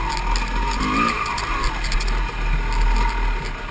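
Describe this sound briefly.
Dirt bike engine revving up and down as it is ridden along a wooded trail, its pitch rising and falling over and over, with a low wind rumble on the microphone.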